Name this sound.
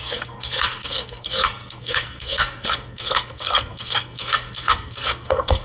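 vegetable peeler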